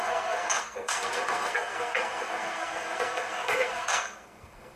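Small electric cable winch running steadily as it hoists a rotary table, with sharp metallic clicks and clinks from the hook and load. It stops suddenly about four seconds in.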